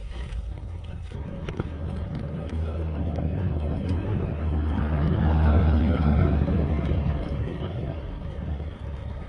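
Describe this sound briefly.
Blizzard wind blowing steadily.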